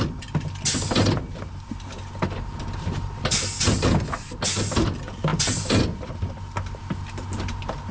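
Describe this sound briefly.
Repeated clanks and rattles of a metal sheep-handling crate and its gates as hoggets are run through for scanning, over a steady low hum.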